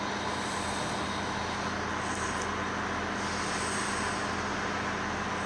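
Class 159 diesel multiple unit's underfloor Cummins diesel engines running steadily as the train moves slowly along the platform: a steady drone with a faint steady whine over it.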